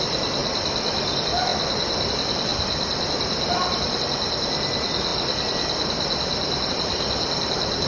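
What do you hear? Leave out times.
Steady chorus of crickets trilling, with a few faint, short bird chirps scattered through it.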